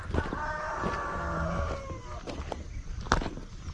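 A rooster crowing once, a single call of just under two seconds that drops in pitch at the end. A few short crunches follow, footsteps on a stony dirt path.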